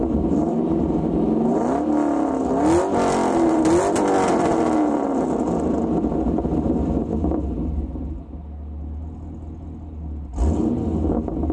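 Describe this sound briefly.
2009 Pontiac G8 GT's 6.0 L L76 V8, breathing through long-tube headers, high-flow cats, an X-pipe and Solo resonators and axlebacks, is revved in place.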